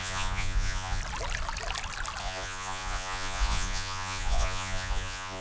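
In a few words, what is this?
drone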